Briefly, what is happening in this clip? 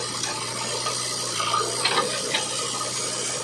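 Diesel engines of a JCB 3DX backhoe loader and a Sonalika DI 740 tractor running steadily side by side, a constant low hum under a rough mechanical clatter.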